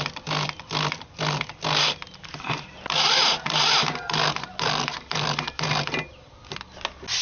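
Corded electric drill with a screwdriver bit driving screws into a wooden axe handle, run in short bursts of about two a second. It stops about six seconds in.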